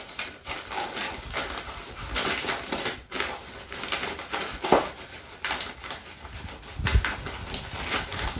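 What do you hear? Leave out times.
Clear plastic bag crinkling and rustling while a scoop fills it with crumbly crushed-boilie and micro-pellet stick mix, with irregular scrapes and a few soft knocks.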